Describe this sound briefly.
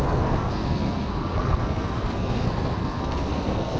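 Wind buffeting the microphone of a handlebar-mounted action camera on a bicycle coasting downhill, over a steady hiss of tyres on wet asphalt.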